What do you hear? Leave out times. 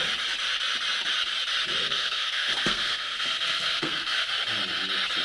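Steady radio static from a Spirit Box sweeping through stations, its hiss finely chopped into quick regular pulses, with a few faint muffled sounds underneath.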